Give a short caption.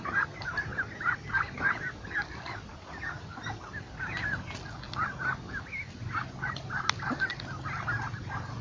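A flock of white domestic ducks quacking, many short calls overlapping in bursts.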